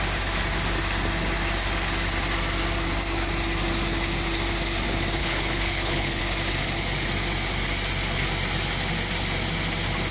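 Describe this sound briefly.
Double Sher thresher running steadily at work threshing moong: a constant mechanical hum from the drive with an even rushing noise of the threshing drum, blower and falling grain.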